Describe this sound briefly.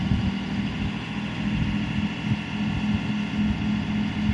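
Heavy tipper truck's diesel engine running steadily at raised revs, as when driving the hydraulic hoist to tip the load of gravel.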